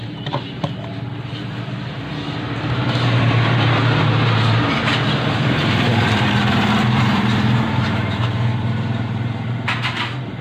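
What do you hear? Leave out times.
Scattered sharp metal clicks and taps as the starter-gear cover is fitted by hand onto a Yamaha NMAX scooter's engine case.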